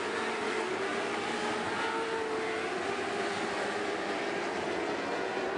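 Several junior sprint car engines running together on a dirt oval, a steady drone whose pitches rise and fall as the cars circle the track.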